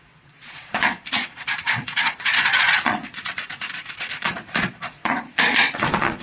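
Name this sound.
metal panel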